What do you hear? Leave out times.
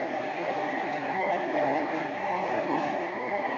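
JR Kyushu 305 series electric train running between stations, heard from inside a motor car: a steady rumble of wheels on rail with a few faint steady tones over it.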